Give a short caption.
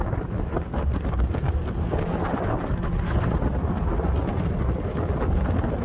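Motorboat engine running steadily at speed, a constant low hum under heavy wind buffeting on the microphone.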